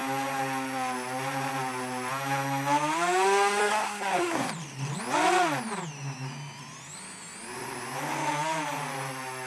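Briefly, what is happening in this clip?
7-inch FPV quadcopter's brushless motors whining, the pitch wavering with throttle.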